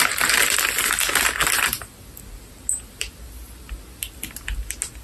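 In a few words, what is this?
plastic packet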